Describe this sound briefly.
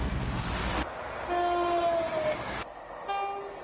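Two-tone horns of British passenger trains, sounded over and over as short and long blasts alternating between a high and a low note, several trains one after another with sudden cuts between them.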